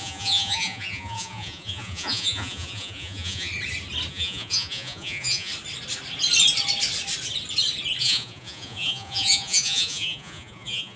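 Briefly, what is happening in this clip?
Pigeons flapping their wings and pecking at seed scattered on a tiled floor, a run of quick irregular clicks and flutters. Short bird calls come in now and then.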